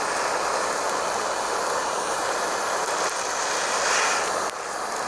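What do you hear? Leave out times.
Handheld gas torch burning with a steady hiss of flame.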